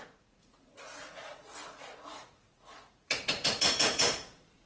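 A spoon scraping and stirring thick hot sauce in a stainless steel saucepan, in two soft stretches. About three and a half seconds in comes a quick run of six or seven sharp metallic taps of the spoon against the pot.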